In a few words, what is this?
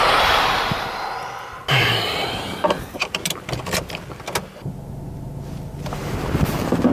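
car door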